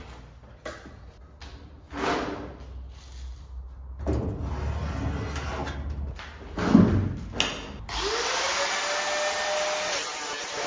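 Knocks and clatter of parts being handled, then an electric power tool spins up about eight seconds in, its motor pitch rising and then holding steady as it runs.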